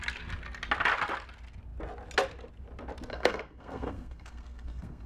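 Folding kayak frame parts being pulled apart and handled, as the bow piece comes off the keel: a scraping rattle about half a second in, then sharp clicks near the middle and again about a second later.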